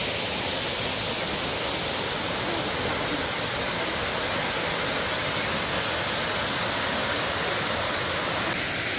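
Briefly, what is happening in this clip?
Waterfall rushing with a steady, even wash of falling water.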